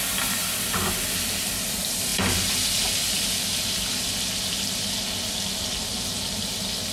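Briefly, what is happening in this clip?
Beef steak frying in foaming butter in a cast-iron skillet: a steady sizzling hiss.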